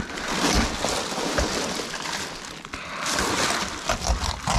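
A knife filleting a whitefish: soft slicing and scraping along the fish, with a few light knocks. The longest scrape comes a little after three seconds in.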